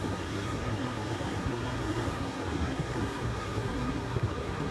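ÖBB class 1116 Taurus electric locomotive starting off slowly, its cooling blowers and traction equipment giving a steady hum with a thin high whine that fades near the end.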